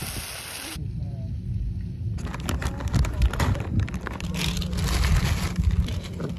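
Meat sizzling on foil over a grill, a steady hiss that cuts off about a second in. From about two and a half seconds in, a plastic instant-ramen packet crinkles and crackles as it is handled.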